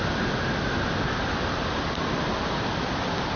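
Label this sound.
thunder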